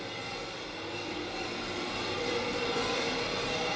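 KONE M-series hydraulic elevator car travelling in its shaft with the doors shut: a steady rushing, rumbling ride noise with a whine in it, growing slightly louder as it goes.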